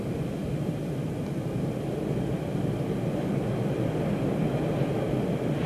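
MBTA Orange Line subway train running through a tunnel, heard from inside the car: a steady rumble of wheels on rail with a faint high whine above it. About five and a half seconds in, a brief rise in hiss.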